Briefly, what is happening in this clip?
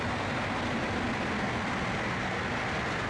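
E5-series Shinkansen coupled to an E6-series train passing at high speed.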